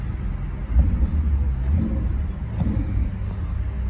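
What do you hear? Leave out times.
The 2020 Corvette Stingray's 6.2-litre V8 idling with a steady low rumble, heard from inside the cabin.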